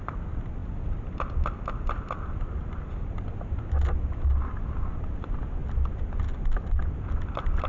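Footsteps through dry leaf litter and twigs: quick runs of crackling clicks, about five a second, over low thumps of handling on the microphone.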